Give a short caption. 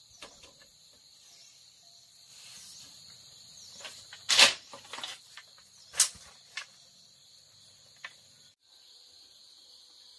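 Steady high insect chirring, with scattered sharp knocks and taps.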